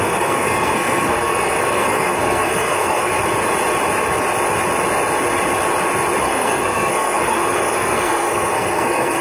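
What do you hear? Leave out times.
Helicopter in level flight heard from inside the cabin: the loud, steady drone of the turbine engine and rotors, with a steady high whine running through it.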